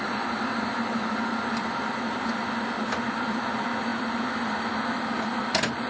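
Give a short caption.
Steady hum and hiss of the space station's cabin ventilation.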